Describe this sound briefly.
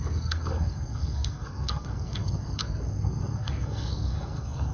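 A person chewing grilled squid, with scattered sharp clicks and smacks, over a steady low rumble and a steady high drone of insects.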